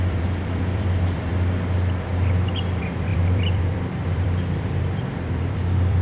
Zhiben Station, Taitung City - Next to the station
Next to the station, Birdsong, Traffic Sound, The weather is very hot
Zoom H2n MS +XY
Taitung City, Taitung County, Taiwan, 4 September 2014